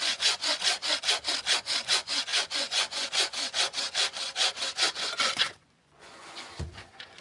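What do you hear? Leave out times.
Homemade pine-frame bucksaw with a Bahco blade cutting a seasoned oak log by hand.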